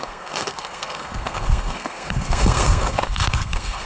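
Snow crunching with scattered clicks and rustles as slip-on rubber traction spikes are stretched over running shoes. The handling is busiest in the second half.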